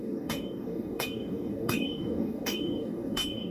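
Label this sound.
hammer on anvil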